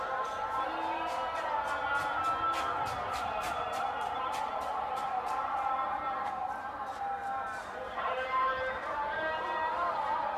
muezzins istanbul - Istanbul, muezzins
choir of the muezzins of istanbul, evening prayer, may 2003. - project: "hasenbrot - a private sound diary"